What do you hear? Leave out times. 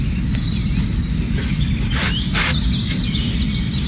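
Outdoor ambience: birds chirping over a steady low rumble, with scattered sharp clicks and knocks.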